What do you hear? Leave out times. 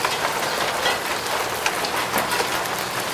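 Light rain falling, a faint steady patter of drops with small individual ticks on nearby surfaces.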